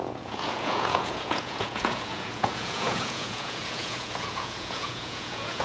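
A large, heavy cardboard box holding a flat-pack dresser being shuffled and scraped along a hardwood floor, with a steady scraping rasp and a few knocks.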